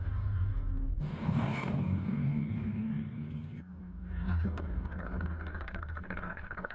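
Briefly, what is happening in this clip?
Anti-ship missile launch from a warship, heard as a deep, steady rumble of the rocket motor.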